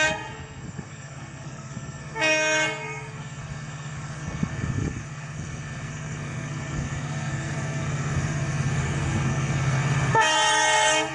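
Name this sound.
train horn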